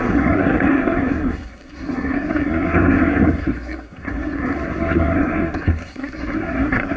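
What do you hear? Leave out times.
Kayak paddle strokes in creek water.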